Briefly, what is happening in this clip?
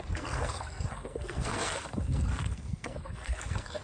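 Boots splashing and squelching through shallow floodwater and mud, an irregular run of footsteps.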